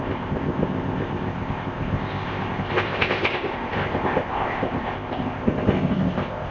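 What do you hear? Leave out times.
Passenger train coach running along the track, heard from its open doorway: a steady rumble of wheels on rail.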